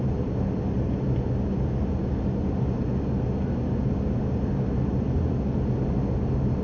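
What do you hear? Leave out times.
Steady in-flight cabin noise of a McDonnell Douglas MD-83, heard from a forward seat: an even rumble of airflow with a low hum from its tail-mounted Pratt & Whitney JT8D turbofans.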